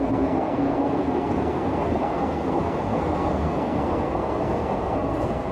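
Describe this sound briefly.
Passenger coaches of an express train passing at speed, a steady loud rolling noise.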